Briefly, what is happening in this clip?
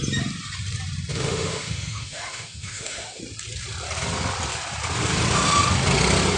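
Street traffic.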